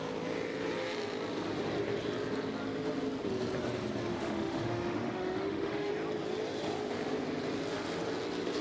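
Super Pro race trucks racing around a paved oval, several engines running together at speed. Their overlapping engine notes rise and fall in pitch as the trucks pass, with no break.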